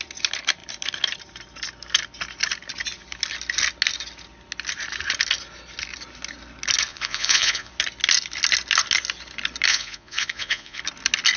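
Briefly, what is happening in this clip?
Plastic Transformers Titans Return Six Shot figure being transformed by hand: a dense, irregular run of clicks, snaps and rattles as its plastic parts are moved and pegged into place.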